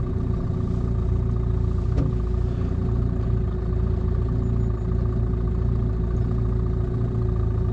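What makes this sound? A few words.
outboard motor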